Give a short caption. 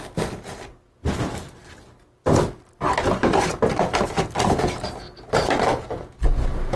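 Trading cards and a foil pack wrapper being handled: soft, irregular rustling and sliding that comes and goes in short spells, with brief drop-outs to silence.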